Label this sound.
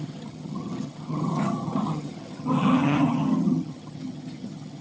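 dog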